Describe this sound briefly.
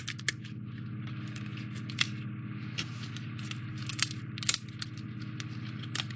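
Die-cut pieces being pressed out of a CubicFun foam-board puzzle sheet by hand.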